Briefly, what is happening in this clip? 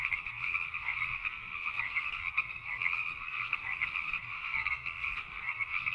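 A dense chorus of Pacific tree frogs (Pacific chorus frogs), many calling over one another without a break.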